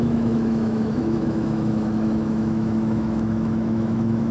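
Camera motorbike's engine running at a steady speed, with wind and road noise; a second, higher tone joins about a second in.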